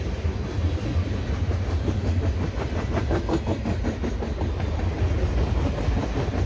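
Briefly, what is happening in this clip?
Freight train cars rolling past: a steady loud rumble, with wheels clacking over rail joints.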